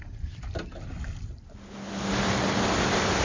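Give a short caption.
Boat running under power.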